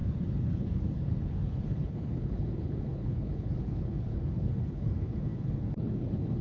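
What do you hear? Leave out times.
The robot car wash's four drying blowers running, a deep, steady rush of air heard from inside the car's cabin, with a faint steady whine above it.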